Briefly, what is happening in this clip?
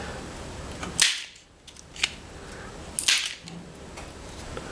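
Self-adjusting hand wire stripper snapping shut and springing open as it strips insulation from thin transformer leads.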